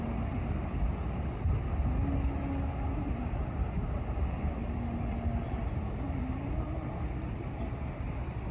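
Wind rushing across the microphone over the low hum of motor cruisers' engines, the hum stepping up in pitch a couple of times.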